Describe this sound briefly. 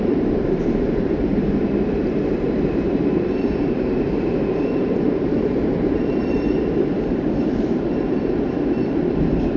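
R160 subway car running at speed through a tunnel, heard from inside the car: a steady, loud rumble of wheels on rail.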